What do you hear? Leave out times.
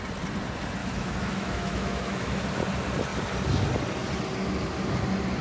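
Petrol-engined walk-behind road saw cutting through asphalt.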